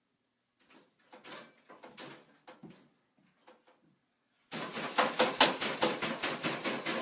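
Cable-column exercise machine clattering in a fast, even rhythm of about six clanks a second as its cable handle is worked in quick plyometric pulls, starting suddenly about five seconds in. Before that, a few faint knocks and rustles.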